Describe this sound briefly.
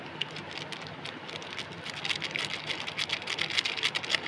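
Foil seasoning sachets crinkling as they are handled, torn open and emptied, in three spells of dense crackling over a steady low background noise.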